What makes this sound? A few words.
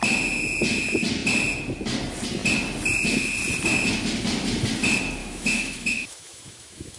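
wind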